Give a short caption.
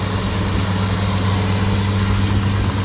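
Kubota DC-60 combine harvester's diesel engine running steadily under load as it cuts and threshes standing rice: a constant low drone with even machine noise over it.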